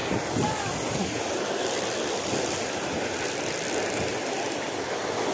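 Steady, even rushing noise, strongest in the low range, with no distinct events.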